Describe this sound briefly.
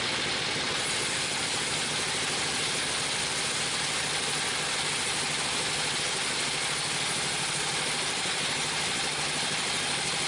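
A 42-inch band sawmill running steadily with its blade cutting through a teak beam, giving an even, unbroken machine noise.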